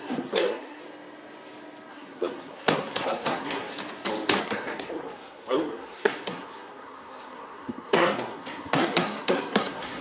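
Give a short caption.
Knocks and clatter of a dough plate being handled and loaded into a bakery dough divider-rounder.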